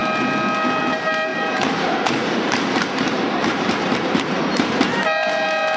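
Handball crowd cheering and clapping, with fans' air horns blowing long, steady blasts. The horns sound at the start, give way after about two seconds to cheering with sharp claps, and start up again about five seconds in.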